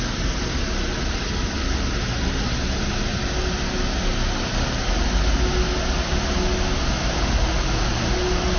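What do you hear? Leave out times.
Steady outdoor ambience: the splashing of a fountain jet falling into a pond over a low rumble of city traffic.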